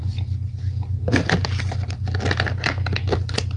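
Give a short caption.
Candy wrapper crinkling and tearing as it is handled close to the microphone.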